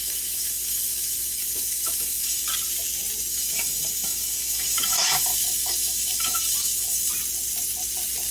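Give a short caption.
Thin-sliced steak and asparagus sizzling steadily on a tabletop electric grill plate. A couple of sharp knocks sound over it.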